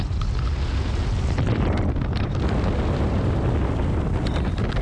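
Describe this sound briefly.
Wind rushing over a GoPro's microphone and an inflatable tube sliding fast down the plastic matting of a ski jump, with rattling knocks.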